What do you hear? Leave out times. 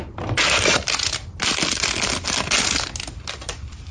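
Skincare packaging and bottles being handled.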